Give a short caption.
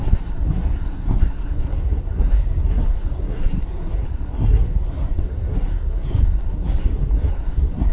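Cabin running sound of a KiHa 150 single-car diesel railcar, with a Komatsu turbo diesel engine, slowing from about 80 to 60 km/h. It is a steady, deep rumble of wheels on rail with scattered light clicks.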